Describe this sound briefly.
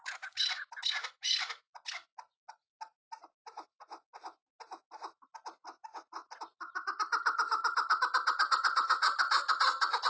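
Caged chukar partridge calling in rapid runs of short notes.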